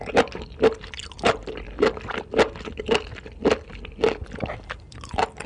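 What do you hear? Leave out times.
Close-miked wet chewing of enoki mushrooms coated in spicy black bean sauce.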